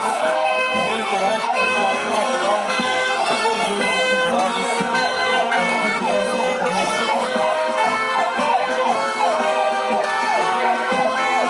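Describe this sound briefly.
Several fire brigade vehicle sirens sounding together as the vehicles drive past.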